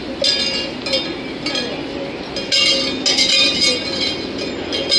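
Irregular metallic clinks and clanks, each with a short ringing tail, from the scaffold-built hanging-bar obstacle as racers swing along it hand over hand. The clinks come in quick clusters about three seconds in.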